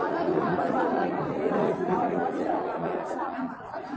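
Crowd chatter: many men's voices talking over one another at once in a large hall, with no drumming or singing.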